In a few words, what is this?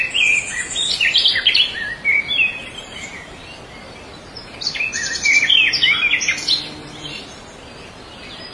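songbird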